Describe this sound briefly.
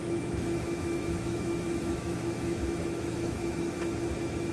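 Cabin noise inside a Boeing 777-200ER taxiing, its engines near idle.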